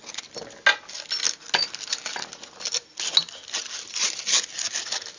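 Sandpaper rustling and crinkling by hand as strips are pushed into the split holder of a homemade cylinder hone, with a few sharp clicks of the metal parts about one, two and three seconds in.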